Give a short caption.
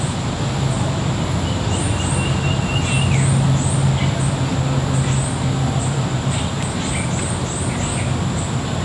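Woodland ambience: a steady high-pitched drone with short bird chirps repeating throughout and a low hum underneath.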